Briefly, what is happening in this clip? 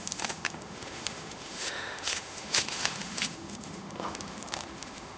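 Small crackles, snaps and crunches of dry twigs, roots and crumbly soil as an earthball fungus is dug at and broken open with a blade.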